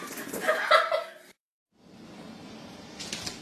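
A person laughing, cut off abruptly about a second in; after a moment of silence, faint room noise.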